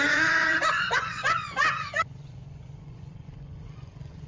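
Shrill laughter with wavering pitch that cuts off suddenly about two seconds in, leaving only a low steady hum.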